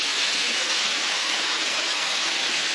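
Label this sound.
stream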